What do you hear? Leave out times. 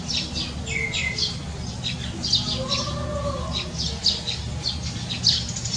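Small birds chirping over and over, short high notes in quick succession, over a steady low hum.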